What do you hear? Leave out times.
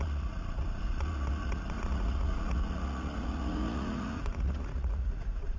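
KTM 530 single-cylinder four-stroke dirt bike engine running under way, its pitch rising and falling with the throttle.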